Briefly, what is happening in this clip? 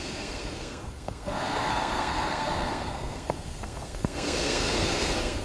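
A woman taking slow, deep breaths in and out through her nose, catching her breath after vigorous exercise.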